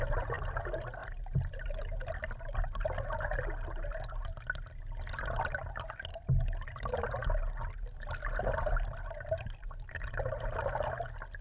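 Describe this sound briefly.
Water rushing and gurgling around an underwater camera housing mounted under a moving kayak, muffled and surging unevenly.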